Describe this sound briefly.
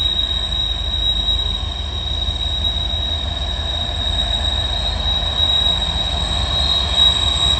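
Loaded coal train rolling past behind Norfolk Southern diesel locomotives: a steady low rumble with a continuous high-pitched wheel squeal.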